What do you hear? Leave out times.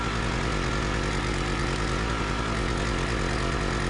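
Small gasoline engine of a log splitter running steadily, driving the hydraulic pump.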